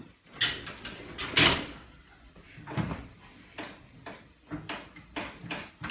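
Signal-box level-crossing gate wheel turned by hand: two loud clanks about a half and one and a half seconds in, then its ratchet clicking steadily about three times a second.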